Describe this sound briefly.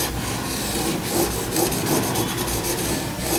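Marker pen scratching and rubbing across a whiteboard in short, irregular strokes while drawing a structure.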